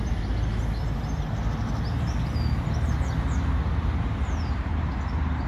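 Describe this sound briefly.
British Rail Class 08 diesel shunter's English Electric six-cylinder engine running with a low rumble as the locomotive moves slowly along the line.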